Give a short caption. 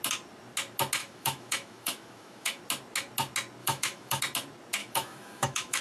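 Power rocker switch on an old APC Back-UPS 650 being flicked on and off rapidly, the switch and the relay it switches directly clicking each time.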